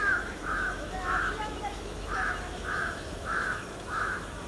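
A crow cawing over and over, about eight harsh calls roughly half a second apart, with a short pause about one and a half seconds in.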